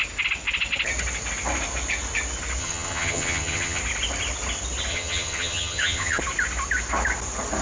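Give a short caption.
Animal calls.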